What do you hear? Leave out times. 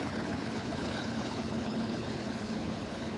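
Double-stack intermodal freight cars rolling past: a loud, steady rumble of steel wheels on the rails, with a low steady hum underneath.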